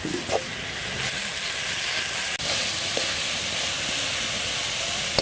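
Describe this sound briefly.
Chopped bottle gourd leaves and green chillies sizzling as they fry in an aluminium kadai, stirred with a metal spatula that clicks and scrapes against the pan.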